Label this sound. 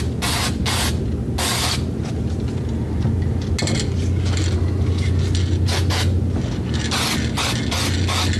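spray can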